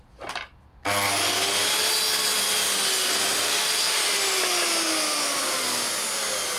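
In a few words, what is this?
mitre saw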